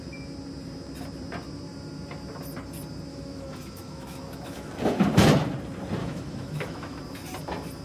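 JCB 3DX backhoe loader's diesel engine running steadily under hydraulic load as the rear bucket works. About four and a half seconds in, a loud rush of soil and clods pours from the bucket into the tractor's steel trolley, with scattered knocks of clods and stones.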